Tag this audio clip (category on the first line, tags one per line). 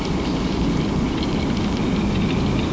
Soundscapes > Nature
sound-installation
alice-holt-forest
nature
weather-data
Dendrophone
modified-soundscape
artistic-intervention
phenological-recording
natural-soundscape
raspberry-pi
field-recording
soundscape
data-to-sound